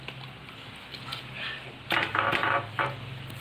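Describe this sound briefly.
Fingers and bread scraping and tapping on a divided stainless steel plate while eating by hand.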